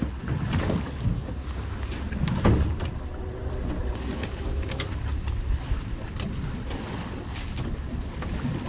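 Steady low rumble aboard a small fishing boat at sea, with wind on the microphone and scattered short knocks and clicks from fishing gear handled on deck.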